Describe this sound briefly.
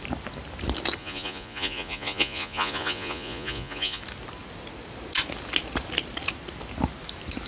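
Close-miked chewing of jajangmyeon noodles: soft, wet mouth sounds with scattered sharp clicks.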